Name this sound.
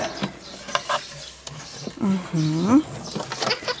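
human voice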